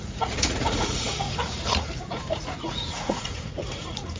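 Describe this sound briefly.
A rooster crowing.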